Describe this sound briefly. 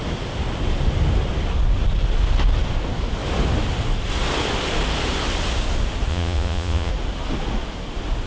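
Heavy storm surf, driven by an offshore hurricane, crashing and washing against a concrete sea wall, with wind buffeting the microphone.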